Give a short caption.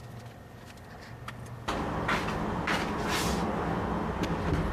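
Tap water running on and off into a stainless steel kitchen sink and drain, with knocks of the metal drain strainer being handled.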